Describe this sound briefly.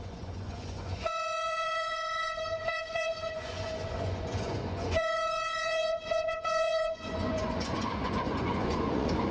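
Diesel locomotive horn, two long single-note blasts as a Romanian LDE2100 (060-DA) Sulzer diesel-electric approaches.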